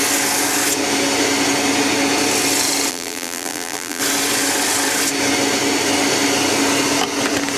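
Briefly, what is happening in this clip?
Bench grinder motor running steadily while wooden knife-handle scales are pressed against the spinning wheel to square their sawn edges. The rasping grind of wood on the wheel comes and goes as the pieces touch and leave it.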